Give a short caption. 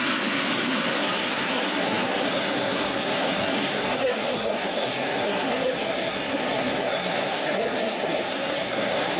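Homemade swamp buggy running steadily as it drives along a trail flooded with shallow water, a continuous loud engine and road noise without breaks.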